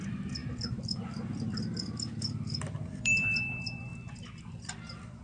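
Field crickets chirping, a fast run of short high chirps. About halfway through, a clear whistle-like tone holds for about a second, and there is a light click at the start.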